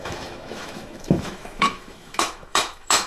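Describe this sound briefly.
Hand hammer striking red-hot steel on an anvil, working the split, flared (fish-mouthed) struck end of a steel stone chisel back into shape.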